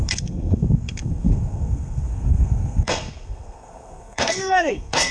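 A competition pistol being reloaded by hand: a crisp click within the first half second as the magazine is handled, rustling movement, then one sharp snap about three seconds in. A voice near the end.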